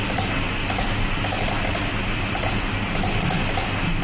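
Light, irregular clicking of computer input as numbers are entered into a program, over a faint steady hum.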